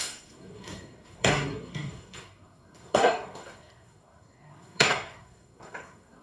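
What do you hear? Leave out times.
Kitchenware being handled: a string of about a dozen knocks and clinks of dishes and pots at uneven intervals, a few of them louder clangs with a brief ring.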